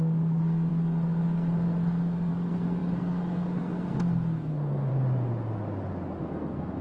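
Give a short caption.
1989 Ford Probe GT's turbocharged 2.2-litre four-cylinder, heard from inside the cabin, pulling at full throttle in fourth gear, its note climbing slowly and steadily.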